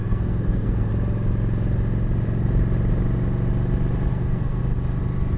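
Yamaha V Star 1300's V-twin engine running at a steady speed while riding, with wind and road noise.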